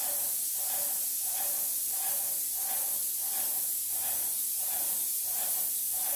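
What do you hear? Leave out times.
Graco airless paint sprayer spraying paint.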